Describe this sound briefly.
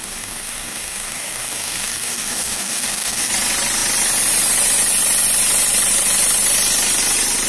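Car engine idling steadily during an HHO engine carbon cleaning.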